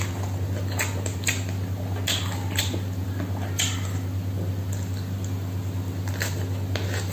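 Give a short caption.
Close-up eating by hand: fingers working rice on a steel plate and chewing crunchy food, heard as a scatter of sharp crisp clicks and crunches.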